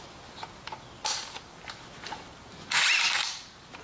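A Craftsman cordless drill being handled with a Kreg stepped pocket-hole bit just fitted in its chuck: a sharp click about a second in, a few light ticks, then the drill spinning briefly, under a second, about two and a half seconds in.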